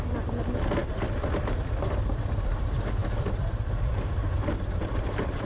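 Motorcycle engine running while riding over a rough, rutted dirt track, with a low wind rumble on the microphone and scattered short knocks from the bumps.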